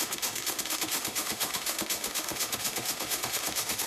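A celery stalk pushed rapidly back and forth over a Börner V-blade mandoline slicer: a quick, even run of cutting strokes, several a second.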